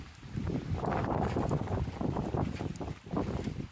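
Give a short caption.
Wind buffeting the microphone in irregular gusts.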